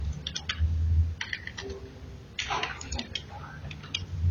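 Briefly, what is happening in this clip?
Irregular computer mouse clicks, some sharper and louder than others, scattered through the stretch.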